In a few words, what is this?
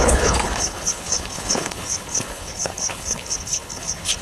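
insect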